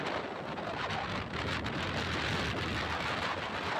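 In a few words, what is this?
wind noise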